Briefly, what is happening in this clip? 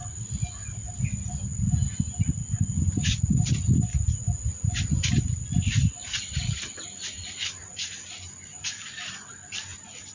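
Steady high-pitched insect drone, with scattered clicks.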